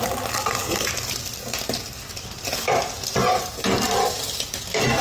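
Scrambled egg sizzling in a nonstick frying pan while a slotted metal spatula stirs and scrapes it, with a scrape or tap on the pan every second or so.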